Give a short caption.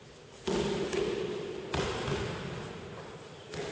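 Aikido throws and breakfalls on gym mats: four sudden thuds and slaps of bodies landing.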